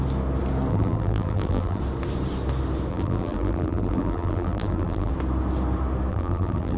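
A steady low mechanical hum, like an engine running, with a few faint ticks now and then.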